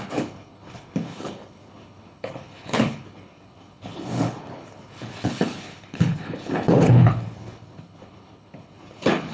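Cardboard packaging being handled: a shipping box opened and the printed inner box slid out and turned over, in a series of short scrapes and rustles. A louder, heavier thump comes about six and a half seconds in.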